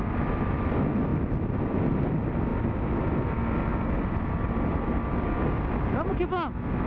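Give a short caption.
Honda CB600F Hornet's inline-four engine with an Atalla 4x1 exhaust running steadily at highway speed, under heavy wind noise.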